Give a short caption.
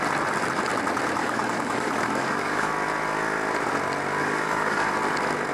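1969 Polaris Mustang snowmobile's JLO two-stroke engine running while the sled travels, its pitch rising and falling with speed.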